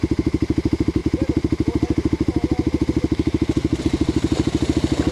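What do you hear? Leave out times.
Single-cylinder dual-sport motorcycle engine idling steadily with an even pulse.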